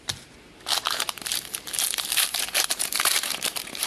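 Trading-card pack wrapper crinkling as a pack is handled and opened and the cards pulled out. The crinkling starts about a second in and goes on in a quick run of crackles.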